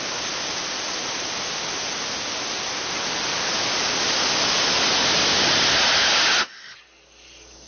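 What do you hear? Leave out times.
Hydrogen peroxide rocket catalyst pack firing.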